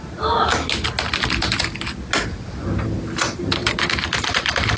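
Keys of a Manhattan wired membrane gaming keyboard being pressed in quick, irregular succession: a quiet patter of key clicks starting about half a second in and thickest near the end.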